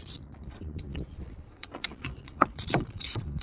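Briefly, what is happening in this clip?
Metal hand tool clicking and clinking on the coil pack and its bolts on top of a Saab 9-3 engine during spark plug work.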